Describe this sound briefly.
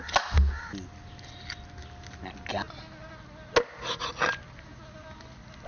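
Flies buzzing around raw tuna: a thin steady hum that comes and goes.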